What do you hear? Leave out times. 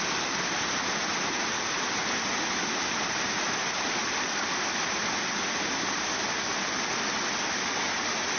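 Small waterfall cascading over rock slabs into a shallow pool: a steady, unbroken rush of water.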